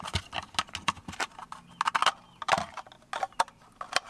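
Handling of a mini camping gas stove and its small plastic case: irregular clicks, clacks and metallic clinks as the case and the stove's metal parts knock together.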